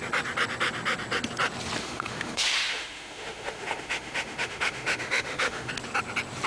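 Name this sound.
dog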